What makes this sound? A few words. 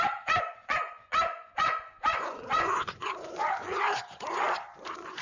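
dog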